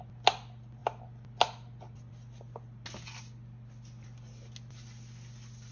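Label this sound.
knife chopping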